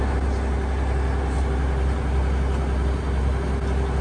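An engine on board a boat running steadily: a constant low hum with a few steady tones above it.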